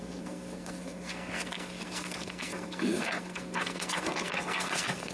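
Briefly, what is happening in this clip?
A notebook and its paper pages being handled close to a table microphone.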